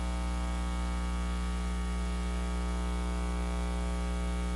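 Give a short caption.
Steady electrical mains hum, a buzz with many evenly spaced overtones over faint hiss, carried by the sound system.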